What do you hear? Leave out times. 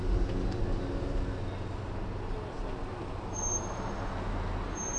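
A police van's engine running while its reversing alarm beeps steadily as the van backs out.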